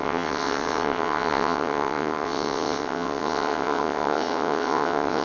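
Electric bike riding along a tarmac lane at speed, its motor and tyres giving a steady whirring hum with a few held tones over road noise.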